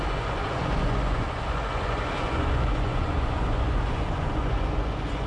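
Heavy-duty diesel engines of rotator tow trucks running steadily, a deep continuous drone with no change in pitch.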